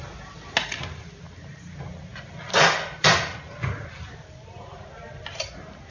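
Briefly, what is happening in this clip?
Metal ladle scraping food off a plate into a pot and stirring soup in a steel pot: scattered clinks and knocks of metal on metal.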